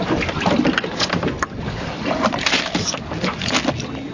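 Water splashing and slapping against the hull of a small aluminium boat drifting on a choppy sea, with wind on the microphone and a few sharp knocks.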